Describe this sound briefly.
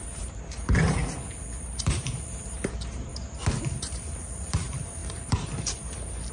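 A basketball bouncing on an outdoor hard court: a series of sharp thuds at uneven intervals, about eight in all.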